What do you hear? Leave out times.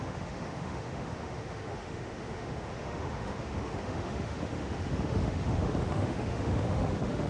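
Strong sea wind buffeting the microphone in uneven gusts, over the steady wash of surf breaking along the shore.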